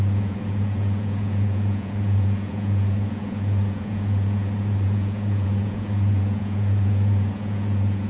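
A steady low droning hum with a fainter tone an octave above it, swelling and dipping slightly in strength.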